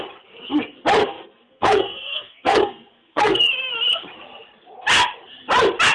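A Saint Bernard and a pug play-fighting, barking: about eight loud, sharp barks roughly once a second, with a longer whining yelp about three and a half seconds in.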